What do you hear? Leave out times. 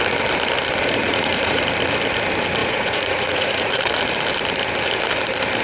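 Buell 1125R sport bike's V-twin engine running steadily at road speed, under a heavy rush of wind over the microphone, with frequent small ticks and knocks from the camera mount.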